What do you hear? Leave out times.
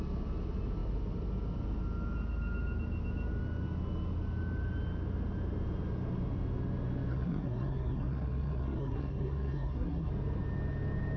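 Agusta AW119 helicopter's single Pratt & Whitney PT6B turboshaft engine and rotor heard from the cockpit, spooling up from ground idle to flight rotor speed.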